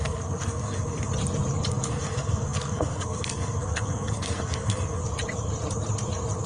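Steady insect drone over a low outdoor rumble, with scattered sharp clicks and crunches from chewing and handling food and a cleaver on the leaf spread; one sharper click about two and a half seconds in.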